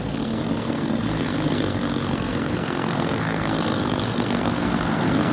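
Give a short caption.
Several racing go-kart engines running together at speed: a steady, loud buzz whose pitch keeps rising and falling as the karts pass and come on and off the throttle.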